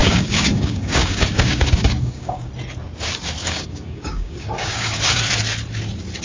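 Fresh lettuce and leafy greens rustling and crackling as hands handle and lay them out on a wooden cutting board, with a quick run of sharp clicks and snaps between about a half and one and a half seconds in.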